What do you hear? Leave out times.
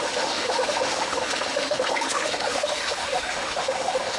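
Water swirling and splashing in a Blue Bowl gold concentrator, fed by a small submersible bilge pump.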